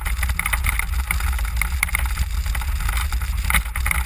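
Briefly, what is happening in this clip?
Mango velomobile rolling along a paved bike path: a steady low rumble of wind and road noise, with a flickering higher hiss and rattle over it.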